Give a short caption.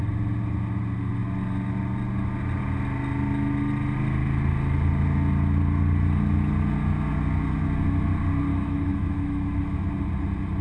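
V8 race car engine heard from inside the stripped cabin, running at moderate, steady revs.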